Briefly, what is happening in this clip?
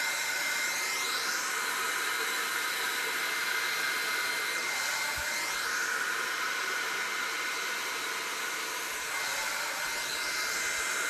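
Hand-held hair dryer running on high, blowing acrylic pouring paint across a panel: a steady loud whoosh with a thin high whine.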